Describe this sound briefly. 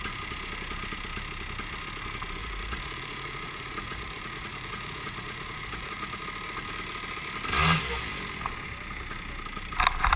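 Hire go-kart engines on track.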